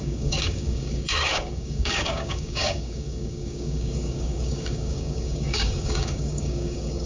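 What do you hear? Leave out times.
Serving tongs and a spoon scraping and clinking against a cooking pan and ceramic bowls as lo mein is dished up, over a steady low hum.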